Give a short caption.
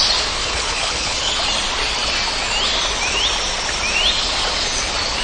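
Songbirds chirping and calling in scattered bursts over the steady rush of a distant waterfall.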